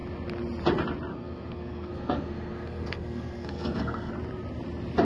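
Wheel loader's diesel engine running steadily while its forks push a pickup truck along a steel car-hauler trailer deck, with several sharp metal knocks and clanks, the loudest two near the end.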